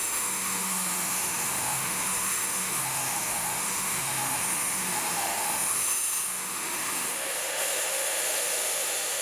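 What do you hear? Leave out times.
Electric bench grinder running with a rusty steel bayonet blade worked against its spinning wheel, grinding off rust.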